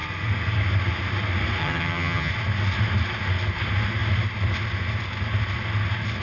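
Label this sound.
snowmobile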